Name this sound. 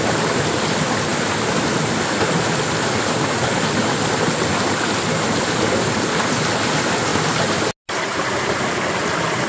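running water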